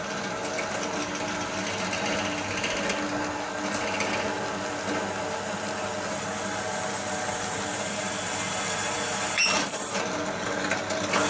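A 250 W bench drill press motor runs steadily as the bit is fed down into a steel bar. About nine and a half seconds in there is a brief loud metallic squeal and clatter, the sign of the bit slipping in its loosely hand-tightened chuck.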